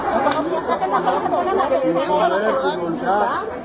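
Several people talking over one another at once, mostly women's voices.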